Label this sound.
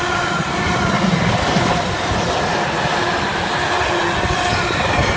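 freight train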